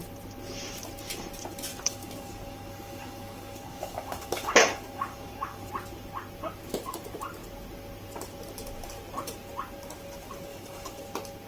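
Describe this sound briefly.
Guinea pig making faint, short squeaks scattered through.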